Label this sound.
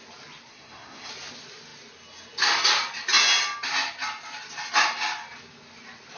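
plastic bag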